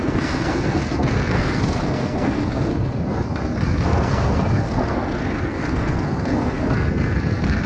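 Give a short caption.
Strong wind rushing over a head-mounted action camera's microphone while moving at speed behind a kite, a loud, steady buffeting rumble.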